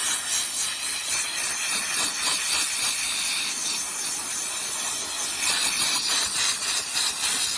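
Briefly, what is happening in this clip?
High-pressure steam jet from a steam car washer's spray gun hissing steadily as it blasts snow and ice off a car's wheel arch.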